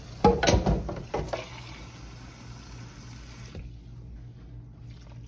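Water running steadily as more water is added to the pot of turkey wings, cutting off about four seconds in. A few sharp knocks sound about half a second to one and a half seconds in.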